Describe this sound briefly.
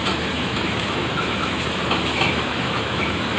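Gram-flour (besan) chilla batter sizzling on a hot oiled tawa, a steady crackling fry with many small ticks.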